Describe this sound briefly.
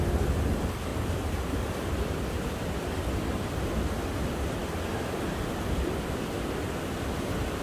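Heavy rain pouring down in a steady, even rush, heard from under a covered walkway with glass side panels.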